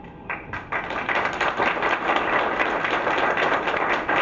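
Audience applauding: a few single claps about half a second in, then steady applause from about a second in.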